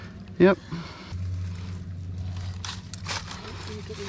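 Steady low rumble of moving creek water heard through a camera held under the water, starting about a second in, with a couple of sharp knocks near three seconds.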